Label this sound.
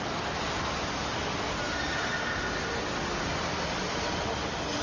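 conveyor machinery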